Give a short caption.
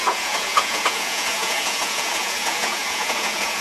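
Large sawmill band saw running and cutting lengthwise through a wooden plank, a steady hiss of the blade in the wood.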